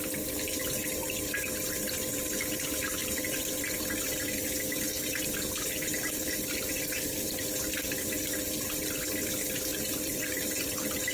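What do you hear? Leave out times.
Water running steadily through a gold-cup concentrator's hose feed and swirling tube, with constant splashing and small drips, and a steady hum underneath.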